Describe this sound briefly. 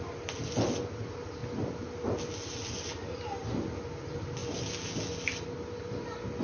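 Stick (arc) welder burning electrodes on steel: crackling, hissing bursts as the arc is struck, first a few brief strikes.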